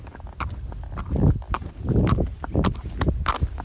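Hooves of a Tennessee Walking Horse clip-clopping on a paved road at a walk, a run of sharp, unevenly spaced hoofbeats over a low rumble.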